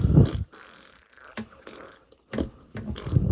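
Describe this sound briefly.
Fart noises for a puppet on the toilet: a string of short noisy bursts.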